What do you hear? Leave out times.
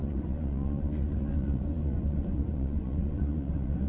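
Steady low rumble of jet engines and rushing air heard inside an airliner cabin during the final approach to landing, with a faint steady hum on top.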